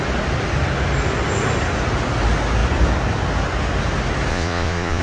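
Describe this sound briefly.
City street traffic: a steady wash of motor vehicles running past.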